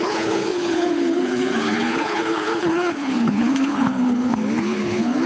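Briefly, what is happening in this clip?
Off-road racing buggy engine revving up and down again and again as it is driven hard on a grass and dirt course.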